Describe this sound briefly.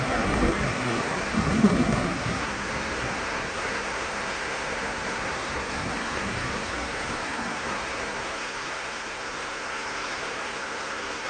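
Heavy rain pouring steadily.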